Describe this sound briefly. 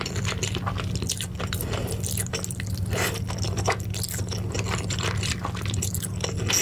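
Close-miked eating sounds: wet slurping and chewing of sauce-coated noodles with melted cheese, a dense run of small sticky smacks and clicks, over a steady low hum.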